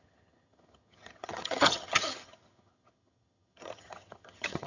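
Paperback picture book being handled, its pages rustling and flapping in two bursts: a louder one about a second in and a second near the end.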